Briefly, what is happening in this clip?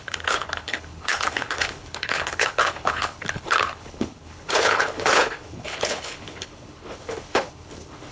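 Irregular clicks, taps and rustling from things being handled close to the microphone, coming in clusters, with a faint steady hum underneath.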